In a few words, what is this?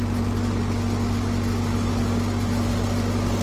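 tractor engine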